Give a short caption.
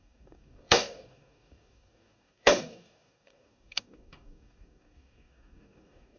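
Shotguns firing at driven red grouse: about a dozen shots spread across the time.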